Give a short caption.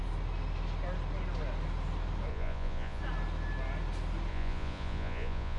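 A 2000 Freightliner FLD 112 semi truck's diesel engine idling steadily, heard from inside the cab with the door open, under people talking.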